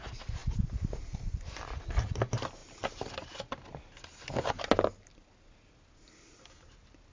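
Hands handling a plastic-bodied RC crawler truck: a run of clicks, knocks and rustling, loudest about four and a half seconds in, then it dies away.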